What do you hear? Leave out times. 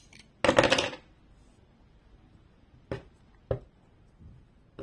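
Small thread snips cutting crochet cotton yarn.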